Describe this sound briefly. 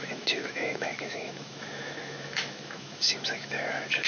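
Close-miked whispering voice, breathy and without pitch.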